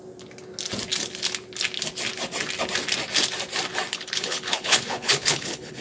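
Kitchen knife sawing back and forth through raw bacon still sealed in its plastic packet on a cutting board: quick rasping strokes, starting about half a second in.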